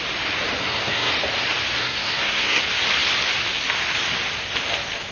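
Dry fallen leaves pouring and rustling out of an upturned tub into a galvanized metal trash can, a steady rush of noise, with a few sharp knocks near the end.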